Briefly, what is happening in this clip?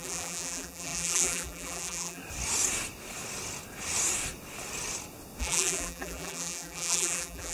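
Hand saw cutting through a maple log, in a steady rhythm of rasping strokes.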